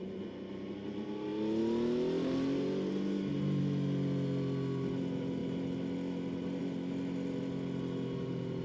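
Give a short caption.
2016 Yamaha XSR900's 847 cc inline three-cylinder engine through a Scorpion slip-on exhaust, heard while riding.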